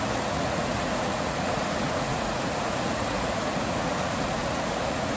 Soundscapes > Nature
Recorded along the Deschutes Rive in Bend, Oregon August 2025 using Iphone XR Memo app.